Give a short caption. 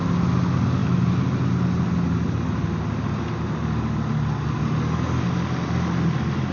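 Compact farm tractor engine running steadily as it tills a flooded rice paddy, its pitch dipping and rising several times with the load.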